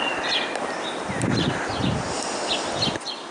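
Small birds chirping in short, repeated calls over steady outdoor background noise, with a low rumbling noise in the middle that stops abruptly along with part of the background a little after three seconds in.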